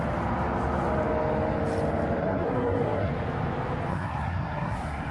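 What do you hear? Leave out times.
A steady mechanical hum with faint held tones, running without a break.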